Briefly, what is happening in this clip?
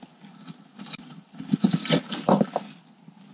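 Bark-chip bedding rustling and crackling as a garter snake and the live toad it is swallowing shift and scrape across it, in two short spells.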